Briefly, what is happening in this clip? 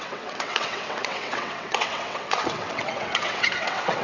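Badminton doubles rally: rackets striking the shuttlecock in a quick back-and-forth, mixed with players' shoes squeaking on the court mat, over a steady hall murmur.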